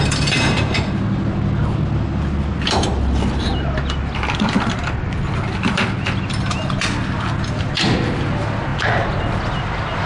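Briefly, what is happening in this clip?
Peterbilt 389 semi-truck engine idling under a string of sharp metallic clanks and knocks.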